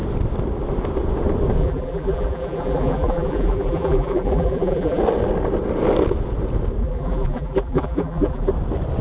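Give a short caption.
Wind buffeting the microphone of a shoulder-mounted action camera while riding through the streets.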